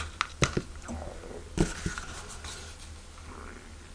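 Blue plastic spoon scooping gold embossing powder from a bowl and sprinkling it over cardstock: a few light clicks and taps in the first two seconds, then a faint soft rustle.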